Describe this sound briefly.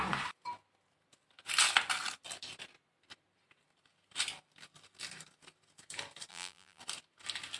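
Crumpled sheets of notebook paper crinkling and rustling as they are unwrapped by hand, in short bursts with brief pauses.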